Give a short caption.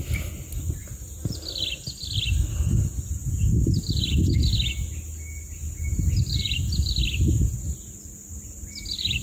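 A bird calling over and over.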